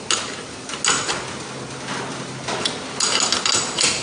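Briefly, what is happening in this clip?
Steel spanner clicking against the acorn nuts and top-cover fittings of a CAV diesel injection pump while the nuts are nipped up. A few separate metallic clicks come first.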